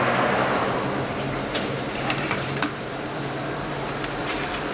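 Samsung top-loading washing machine running on its spin setting, under test on an adapted control board: a steady low hum with a few sharp clicks about one and a half and two and a half seconds in.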